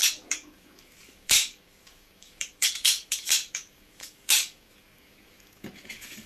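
Air pistol being handled, its mechanism and fittings giving a series of sharp, irregular clicks and snaps, about a dozen in all, the loudest about one and a half seconds in.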